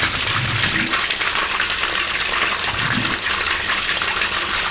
water well, Studenci, Maribor - concrete trough, second
Maribor, Slovenia